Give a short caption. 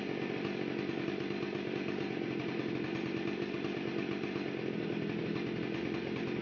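Husqvarna 61 two-stroke chainsaw running continuously, its engine pitch drifting up and down.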